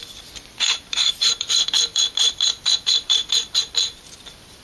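A quick, even run of small metallic clicks, about four or five a second, as a castle nut is spun onto the threads of an AR-15 buffer tube. The clicks start about a second in and stop about a second before the end.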